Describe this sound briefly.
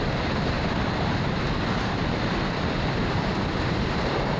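Steady rush of wind over the microphone of a small camera worn on the back of a peregrine falcon in flight.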